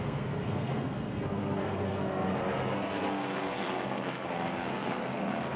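A propeller aircraft's engine drone passing by, its pitch gliding slowly down in the second half, over crowd noise.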